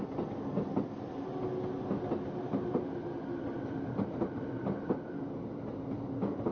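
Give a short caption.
An ex-JR 107 series two-car electric multiple unit moves off and rolls slowly past, its wheels clicking over rail joints and points under a steady hum from the train.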